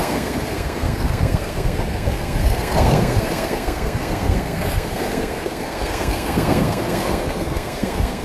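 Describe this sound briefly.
Wind buffeting the microphone over open sea.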